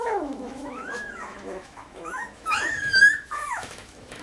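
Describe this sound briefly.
A litter of 13-day-old golden retriever puppies squeaking and whimpering.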